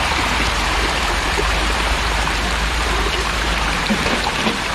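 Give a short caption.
Steady splashing and sloshing of water from a tank crowded with catfish churning at the surface.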